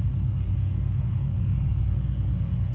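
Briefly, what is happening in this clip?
Steady low rumble from an outdoor webcam microphone.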